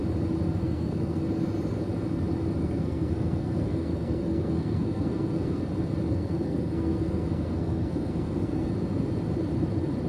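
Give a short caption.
Airbus A321 jet engines and airflow heard inside the passenger cabin after takeoff: a loud, steady drone with a low rumble and a constant hum running through it.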